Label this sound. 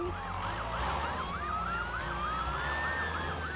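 siren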